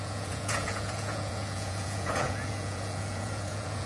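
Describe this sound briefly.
Tracked hydraulic excavator's diesel engine running with a steady low hum, broken by a few short knocks and clanks.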